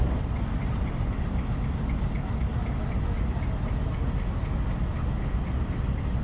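Diesel locomotive engine idling steadily, with a faint, even ticking over the low rumble.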